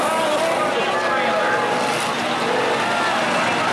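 Many race car engines running together on the track, a steady dense noise, under a grandstand crowd talking and calling out.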